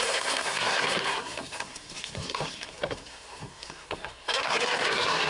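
Goat feed pellets poured from a plastic scoop into a wooden feeder trough, rattling as they hit the wood. There are two pours: one lasting about two seconds at the start, and a second from about four and a half seconds in.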